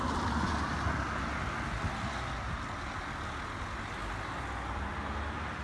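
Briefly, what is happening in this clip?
Road traffic.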